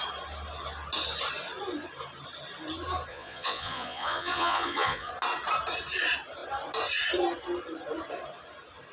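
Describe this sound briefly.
A spoon clinking and scraping against a bowl in short, irregular strokes, stirring a mix of boiled black chickpeas and chopped vegetables.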